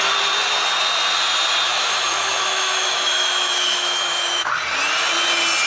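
DeWalt corded circular saw running and cutting through a timber girt, the blade whining steadily under load. A little past four and a half seconds in the whine drops briefly, then climbs back up.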